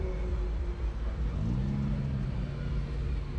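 Car engine and road rumble, heavy and low. The engine's pitch rises about a second in, then holds steady.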